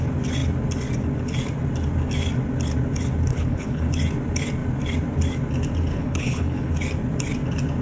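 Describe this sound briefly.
Vegetable peeler scraping the skin off a potato in quick repeated strokes, over a steady low hum.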